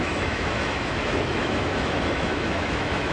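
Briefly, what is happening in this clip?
Freight train of autorack cars rolling past, steel wheels running on the rails.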